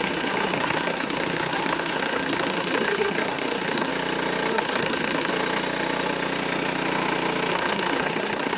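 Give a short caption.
Frontier OS23 portable band sawmill running on its small engine.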